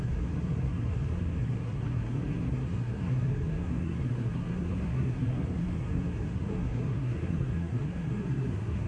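Airliner engines running with a steady, loud low drone and a thin, steady whine above it, the sound of the airliner taking off.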